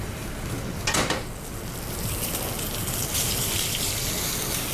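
Butter sizzling in a hot frying pan as a whole grouse is seared in it, a steady hiss that grows a little brighter from about two seconds in. A single sharp knock about a second in.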